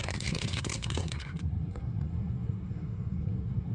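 Thin plastic shrink wrap crinkling as hands peel and tear it off a plastic toy capsule sphere. The crinkling is dense for about a second and a half and then dies down to a couple of small clicks, over a steady low hum.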